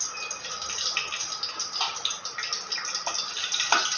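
Dried red chillies sizzling in hot oil in an aluminium kadai, a steady hiss. From about two seconds in there are a few light clicks of a spoon against the pan.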